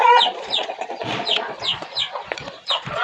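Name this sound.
chicken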